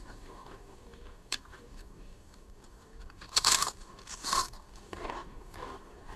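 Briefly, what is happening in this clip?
Close-miked bites into crisp fried papad, each a loud crackling crunch.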